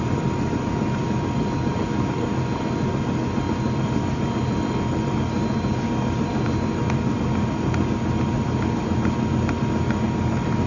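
Commercial ice cream freezer running with a steady motor drone while fresh ice cream is dispensed from its spout into a tub. A few light clicks come near the end.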